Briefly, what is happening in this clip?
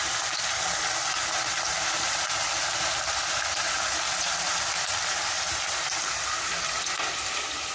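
Food cooking in enamel pots on a stovetop: a steady faint sizzle with light crackles.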